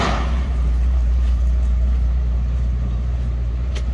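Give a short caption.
Steady low rumble of an idling vehicle engine.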